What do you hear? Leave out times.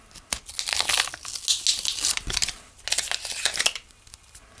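Paper rustling, crinkling and tearing in irregular bursts as the paper backing of a temporary tattoo is peeled off the skin and handled.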